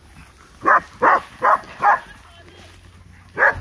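A dog barking four times in quick succession, then once more near the end, as the dogs chase cattle.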